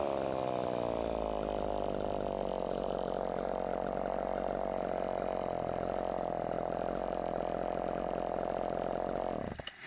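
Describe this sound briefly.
Vintage Homelite Super Mini two-stroke chainsaw engine idling steadily.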